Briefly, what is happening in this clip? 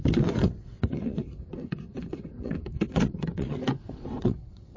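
Handling noise in a small boat.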